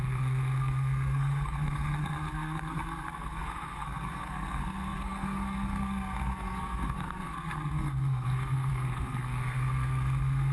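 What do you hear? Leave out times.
Comer cadet kart's single-cylinder two-stroke engine, heard from on board at racing speed. It runs continuously.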